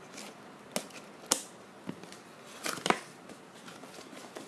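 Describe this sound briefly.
A cardboard box being handled and cut open with scissors: scattered clicks, scrapes and rustles of card and tape.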